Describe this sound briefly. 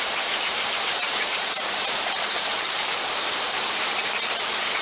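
Tanned deer hide being drawn back and forth over the thin metal blade of a pole-mounted softening stake, a scratchy rubbing that breaks up the fibres as the hide dries, over the steady rush of a creek.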